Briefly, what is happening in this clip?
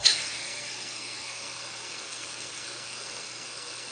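Miele Complete C3 canister vacuum motor running steadily while its hose is sealed by a suction gauge and the machine is set to its lower suction settings.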